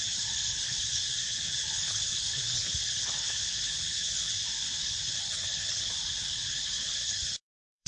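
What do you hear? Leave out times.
Steady insect chorus in a forest, a continuous drone in several high pitches over a low rumble.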